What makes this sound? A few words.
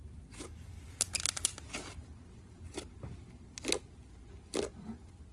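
slime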